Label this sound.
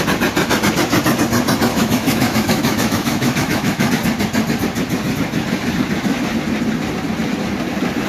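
steam train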